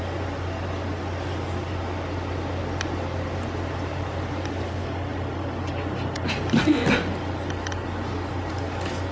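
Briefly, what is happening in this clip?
A steady low hum.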